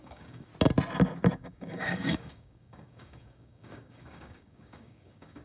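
Handling noise from fingers on the recording phone: a quick run of sharp knocks about half a second in, then a short rubbing scrape.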